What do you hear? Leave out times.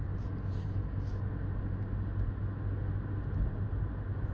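Steady road and engine noise heard inside the cabin of a car travelling at motorway speed, with a constant low hum.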